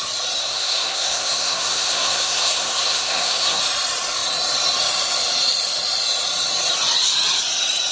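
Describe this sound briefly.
Brazing torch flame hissing steadily as copper refrigerant lines are brazed onto a heat pump's service valves.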